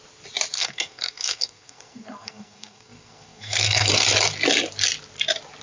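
Thin plastic piping bag crinkling and rustling as meringue is spooned into it with a spatula, in short scattered bursts; the loudest rustling comes about three seconds in.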